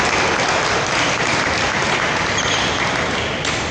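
Spectators clapping in a large sports hall between rallies of a badminton match, the applause slowly dying away.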